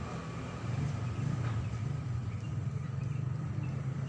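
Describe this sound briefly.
A vehicle engine running with a steady low hum that slowly grows louder.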